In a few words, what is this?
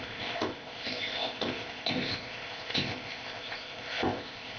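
stir-frying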